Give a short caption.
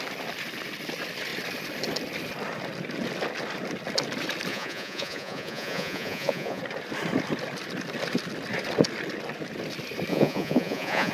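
Mountain bike riding fast down a rocky dirt trail: a steady rush of tyres on loose dirt and gravel, broken by frequent clatters and knocks as the bike rattles over bumps.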